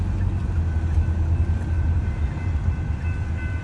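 Steady low rumble inside a stopped car, with a railroad crossing's warning bell starting to ring faintly about a second in and growing fuller near the end as the crossing activates for an approaching train.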